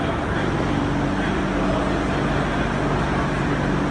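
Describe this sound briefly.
Steady workshop background hum and rumble.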